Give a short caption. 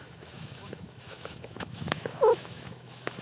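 Footsteps and rustling through tall grass, with scattered light clicks.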